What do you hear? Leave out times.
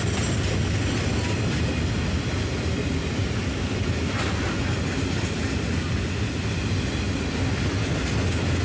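Steel-coil-laden freight wagons rolling steadily past.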